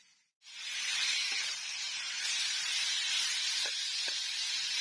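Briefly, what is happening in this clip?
Bamboo shoots with chilli sizzling in a hot pan.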